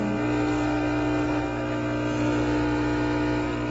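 Espresso machine's pump buzzing steadily while a double shot extracts from the portafilter into a shot glass.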